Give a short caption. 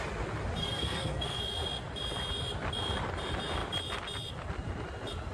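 Motor scooter riding through town traffic: steady wind rush on the microphone over the scooter's engine and passing vehicles.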